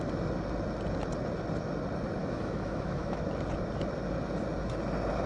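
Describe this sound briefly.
Primus OmniFuel stove burner hissing steadily on canister gas under a frying pan of eggs, with the eggs frying.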